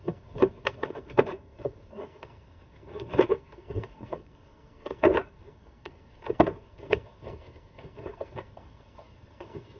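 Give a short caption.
Needle-nose pliers clicking and scraping against a Subaru TGV housing as the butterfly valve parts are worked out.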